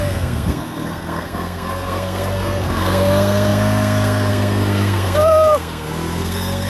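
Off-road vehicle engine running while driving over sand dunes. The engine note eases off about half a second in, then builds again and holds steady, with a brief rise in pitch about five seconds in.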